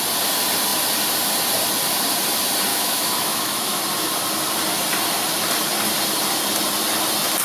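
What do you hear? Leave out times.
Rice paper machine running: a steady hiss of steam over machine noise.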